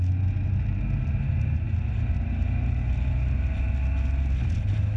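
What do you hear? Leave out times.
Motorcycle engine running steadily under way at track speed, a loud low drone that shifts in pitch a few times with throttle, mixed with wind noise on the bike-mounted microphone.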